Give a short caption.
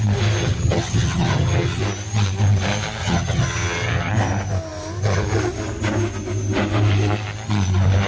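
Align T-Rex 470 electric RC helicopter flying hard aerobatics: a steady low rotor hum with repeated swooshing surges of blade noise, and a thin high whine that rises and falls as the load changes.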